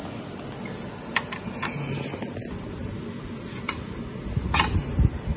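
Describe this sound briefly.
Irregular light clicks and taps of a screwdriver working on small screws and metal mounting parts, as a motor is unfastened from an analyzer's mixer assembly.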